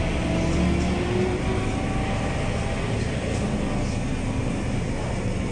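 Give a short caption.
Mercedes-Benz O345 city bus with a ZF 4HP-500 automatic gearbox.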